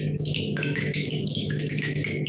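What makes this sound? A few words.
water drops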